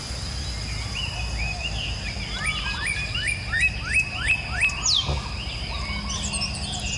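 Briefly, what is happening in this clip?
Birds chirping, several times breaking into quick runs of short rising notes, over a steady high-pitched drone of insects.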